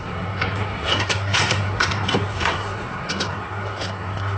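Scattered light metallic clicks and taps from the long bolt and belt deflection pulley being fitted into the alternator's top mount, most of them in the first half or so, over a steady low hum.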